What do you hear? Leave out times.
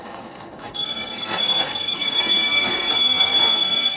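A bell ringing steadily with several high tones and a rattle under them.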